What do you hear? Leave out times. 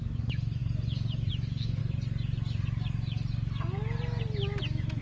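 Small birds chirping over and over, with short quick downward chirps, above a steady low hum.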